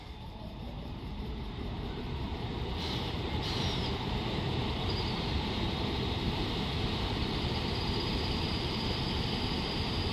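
WAP7 electric locomotive starting up: after a sharp clunk at the start, its cooling blowers and auxiliary machines spin up, with a short hiss about two and a half seconds in. The noise grows over about four seconds into a loud, steady whir with a high whine.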